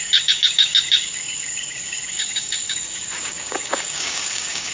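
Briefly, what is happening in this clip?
Insects calling.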